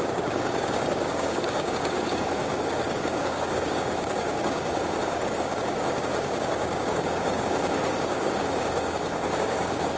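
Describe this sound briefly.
Light aircraft's piston engine running steadily while the plane taxis along the runway.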